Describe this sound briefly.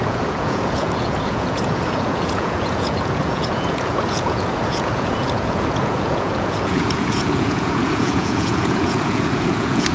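Shallow mountain stream rushing steadily over rocks.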